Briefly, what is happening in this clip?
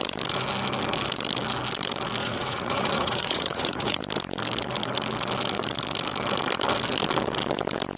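Motorcycle engine running steadily while riding, under wind rush and tyre noise on a gravel track.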